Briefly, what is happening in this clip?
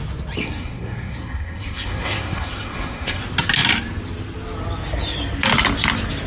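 A few sharp metallic knocks and clatters from a stainless steel colander being set down and handled on stone paving.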